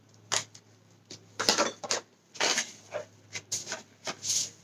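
Shopping items in plastic and cardboard packaging being handled and put down: an irregular run of short rustles and light knocks.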